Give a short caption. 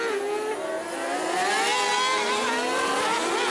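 Engines of several autocross racing buggies revving hard together through a dirt-track corner, their overlapping pitches rising and falling constantly as they accelerate and shift.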